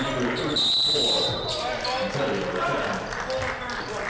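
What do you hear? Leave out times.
Basketball dribbling on a hardwood court over a chattering gym crowd.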